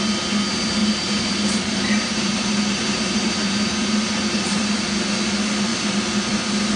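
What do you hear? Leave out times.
Holz-Her Eco-Master 7120 CNC router running: a steady machine hum with a thin high whine above it and a few faint ticks.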